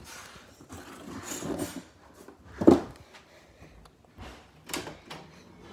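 Handling noises: rustling and a few knocks, the loudest a sharp knock about two and a half seconds in.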